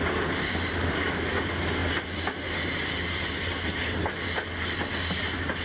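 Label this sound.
train wheels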